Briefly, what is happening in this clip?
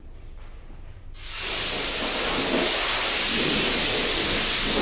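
Compressed-air spray gun hissing as it sprays primer-surfacer onto a car body: two short bursts.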